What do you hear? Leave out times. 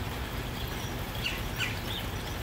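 Soft, steady rain with scattered sharp drips.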